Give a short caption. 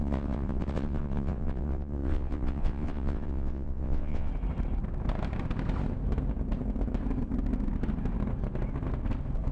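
Space Shuttle Discovery's launch roar: a continuous deep rumble from the solid rocket boosters and main engines, laced with dense, rapid crackling.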